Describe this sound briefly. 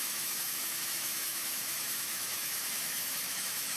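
John Deere 8270R tractor running steadily at the grain cart auger while shelled corn pours into a Richiger grain bagger's hopper, making a constant rushing hiss over the engine hum.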